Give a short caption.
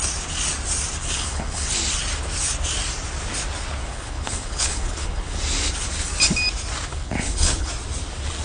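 A hand trowel scraping and digging into beach sand, with wind rumbling on the microphone.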